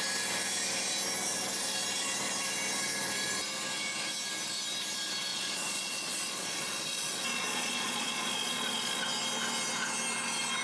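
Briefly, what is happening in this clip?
Bandsaw running and cutting thick wooden boards.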